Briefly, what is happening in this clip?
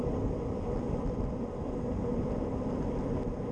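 Steady rush of wind buffeting a handlebar-mounted action camera's microphone, mixed with the road bike's tyre noise on the tarmac while riding.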